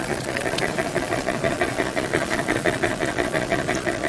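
An Australian Labradoodle mother dog panting with her nursing litter, a quick, even rhythm of faint breaths, several a second.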